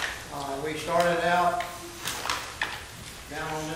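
A man speaking: a sermon-style address at a lectern.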